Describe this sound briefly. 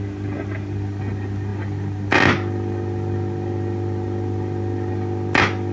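Idling valve guitar amplifier (early-1960s Davoli D531T) putting out a steady mains hum and buzz through its speaker, the noise of an ungrounded chassis on a two-prong power cord, which grounding the chassis lessens.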